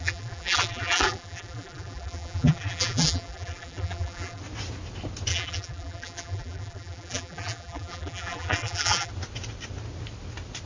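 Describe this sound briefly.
Construction paper handled by hand: soft rustles and crinkles broken by a few sharp clicks and taps.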